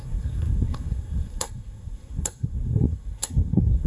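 Toggle switches with red flip-up safety covers being worked by hand: three sharp clicks about a second apart. A low wind rumble on the microphone runs underneath.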